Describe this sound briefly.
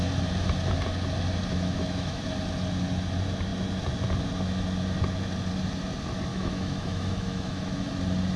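Kubota DC70 rice combine harvester's diesel engine running steadily under load with a deep hum as it harvests, slowly growing fainter as the machine moves away.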